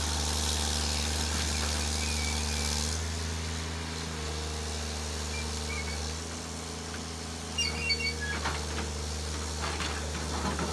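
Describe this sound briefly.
Samsung SE350LC-2 excavator's replacement diesel engine running without an engine cover. Its note dips and recovers several times as the hydraulics take load.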